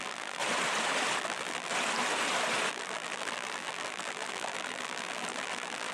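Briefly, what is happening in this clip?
Mountain stream in winter, water rushing steadily over and between rocks under shelves of ice.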